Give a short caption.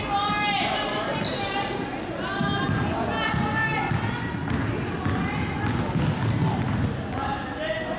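Basketball game in a large gymnasium: a ball bouncing on the hardwood floor amid the calls and chatter of players and spectators, all echoing in the hall.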